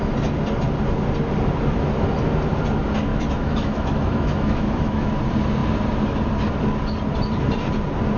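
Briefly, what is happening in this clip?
Cabin noise of a Hino RK diesel coach cruising at highway speed: a steady engine drone mixed with road and tyre rumble. A faint steady whine and scattered light rattles sit over it.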